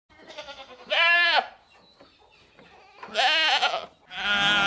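Domestic goat bleating three times, about two seconds apart, the last bleat longer and wavering.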